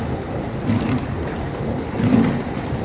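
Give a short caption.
Dishwasher running.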